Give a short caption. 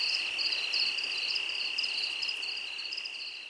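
Crickets chirping.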